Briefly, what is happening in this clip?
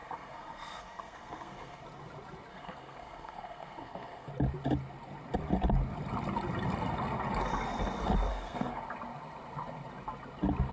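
Scuba diver's exhaled breath bubbling out of the regulator, heard muffled through a GoPro's underwater housing.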